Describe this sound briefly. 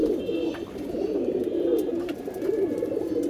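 Pigeons cooing continuously in a low, wavering murmur, with a few faint clicks over it.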